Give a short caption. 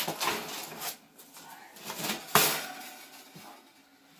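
Handling noises as a pigeon is caught by hand on a wire cage top.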